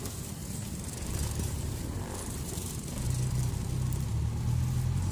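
A passenger vehicle's engine and road noise heard from inside the vehicle: a steady low rumble that grows louder about three seconds in.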